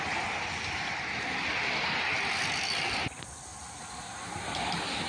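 A pack of road bicycles passing close, a steady hiss of tyres and drivetrains on concrete. About three seconds in it cuts off suddenly to a much quieter background.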